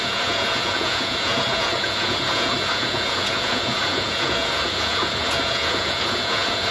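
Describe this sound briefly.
Siemens Siwamat Perfecta SL washing machine running its delicates cycle: a steady mechanical rumble with hiss over a low hum.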